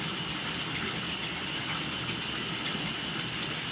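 Water running steadily from the tap into a bathtub as it fills.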